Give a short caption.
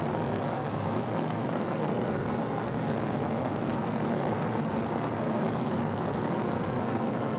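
Steady cabin noise inside a Boeing 777 airliner in flight: the rush of air along the fuselage and the hum of its engines, even and unbroken with a few faint steady tones in it.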